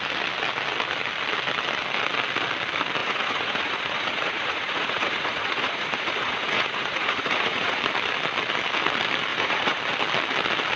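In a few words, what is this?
rain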